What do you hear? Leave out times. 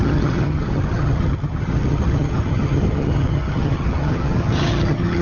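Riding a Sanya S50 110cc scooter at speed: wind buffets the microphone in a heavy low rumble, with the engine's steady drone beneath it, louder at times.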